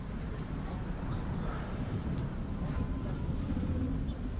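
Steady rushing noise of a bicycle riding through city traffic: wind on the microphone and the running of nearby cars.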